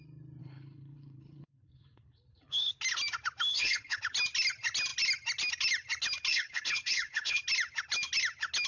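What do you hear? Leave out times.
Grey francolin calling.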